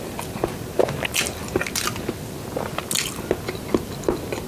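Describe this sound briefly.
Close-miked chewing of soft, sticky braised pork: wet mouth sounds and lip smacks with many sharp, irregular clicks throughout.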